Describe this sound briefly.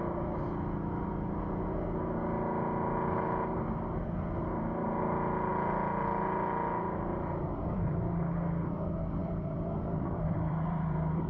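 2015 Ford Mustang GT's 5.0-litre V8 running steadily at cruising speed, about 50 to 60 mph, with tyre and road rumble, heard from inside the cabin.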